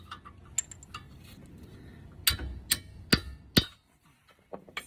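A hammer strikes a 17 mm wrench on a front caliper bracket bolt four times, about two blows a second, with sharp metal-on-metal clanks. The blows break the tight bolt loose. Lighter clinks of the tools come before the blows.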